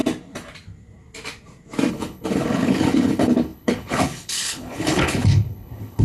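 Corrugated cardboard box being worked by hand: irregular scraping and rubbing as its flaps are folded, with a couple of dull thumps near the end as the box is lifted and turned.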